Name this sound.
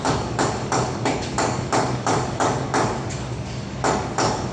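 hammer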